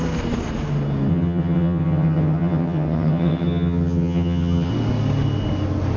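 Legend car's Yamaha motorcycle four-cylinder engine heard from onboard at race pace, its pitch stepping up about a second in and then slowly falling as the car comes off the throttle.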